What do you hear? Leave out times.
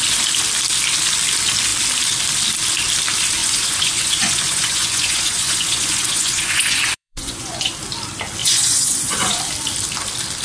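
Chicken chapli kababs shallow-frying in hot oil in a frying pan.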